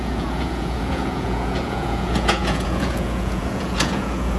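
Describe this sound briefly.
Caterpillar 312 hydraulic excavator's diesel engine running steadily under digging load, with several sharp metallic clanks as the bucket and arm work the soil.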